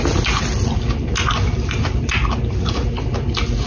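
A person chewing crunchy raw produce, with several sharp crunches as the bites break.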